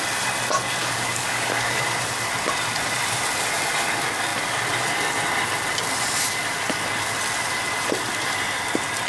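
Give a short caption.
Zucchini slices sizzling on a hot gas grill with a steady hiss. Scattered sharp metal clicks come from tongs striking the grate and a stainless steel bowl as the slices are lifted off.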